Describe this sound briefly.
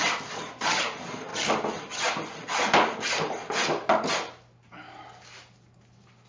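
Scrub plane taking heavy, fast strokes across a wide board that is being flattened by hand. The strokes come in runs: a handful, a pause with two lone strokes.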